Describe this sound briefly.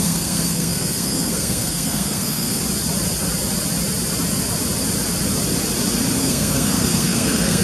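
Steady engine noise from a motor vehicle.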